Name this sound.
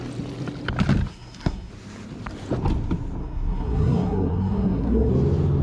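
outboard motor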